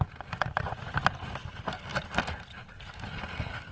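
Close, irregular rustling with a string of sharp clicks and knocks: handling noise at the microphone as the wearer moves on the bank and picks up a wooden-framed landing net.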